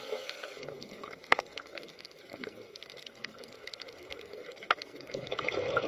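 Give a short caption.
Underwater ambience.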